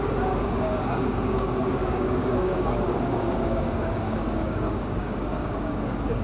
Soundscapes > Urban
AMBIENTE METRO / SUBWAY AMBIENCE
A souldfield recording of a short ride in Chilean subway.
SUBWAY, CHILE, SOUNDFIELD, AMBIENCE, METRO